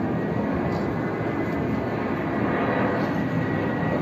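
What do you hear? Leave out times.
Passenger jet airliner passing overhead.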